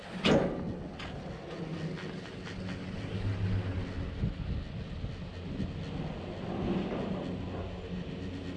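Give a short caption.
Chairlift running, a steady mechanical hum of the haul rope and sheaves.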